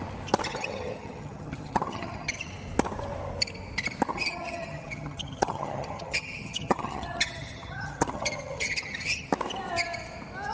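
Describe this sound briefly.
A long tennis rally on a hard court.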